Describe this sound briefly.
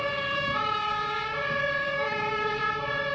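A Scania fire engine's diesel engine pulls away under power.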